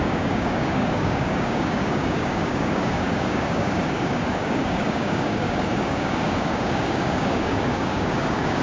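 Pacific Ocean surf breaking and washing up the beach, a steady rush of white water with no distinct crashes.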